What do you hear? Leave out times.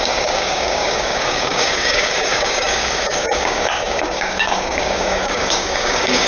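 Hot oil sizzling in an iron kadai as a lump of tamarind-and-rice-flour dough fries in a tempering of mustard seeds, dal, dried chillies and curry leaves.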